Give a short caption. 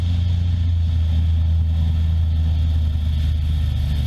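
DAR Solo ultralight trike's engine running steadily with wind rush on the wing-mounted microphone as the trike comes in to land and rolls along the runway.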